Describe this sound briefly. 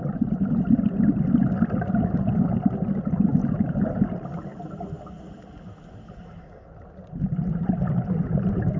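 Scuba diver breathing through a regulator underwater.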